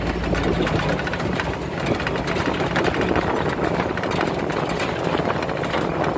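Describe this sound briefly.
Vehicle engine running at low speed while it drives over rough, grassy ground.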